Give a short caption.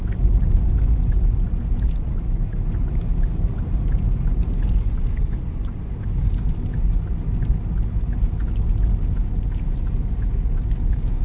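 Steady low rumble of a car's road and engine noise, heard from inside the cabin while cruising on an expressway.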